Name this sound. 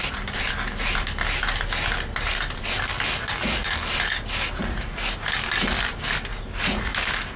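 spray can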